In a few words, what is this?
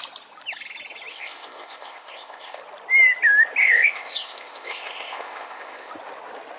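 songbird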